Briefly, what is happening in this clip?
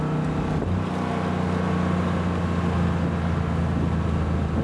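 1966 Corvette L79's 327 small-block V8 through side-exit exhaust pipes, accelerating hard up through the gears.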